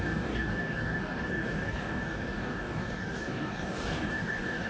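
Inside an ET2M electric multiple unit running along the line: a steady low rumble from the running gear, with a constant high-pitched whine over it and a few faint clicks a little past halfway.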